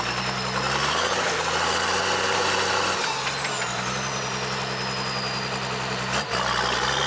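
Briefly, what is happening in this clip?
Toyota Land Cruiser four-wheel drive engine running at low revs while crawling over rocks, its note shifting a couple of times with the throttle.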